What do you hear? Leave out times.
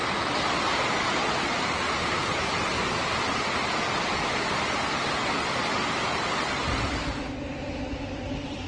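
Heavy rain mixed with hail pelting a wet paved surface, a loud, dense, steady hiss.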